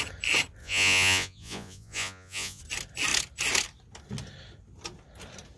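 Two short bursts of an impact wrench on the starter mounting bolts in the first second and a half, then a run of light metallic knocks and clinks as the heavy starter is worked loose.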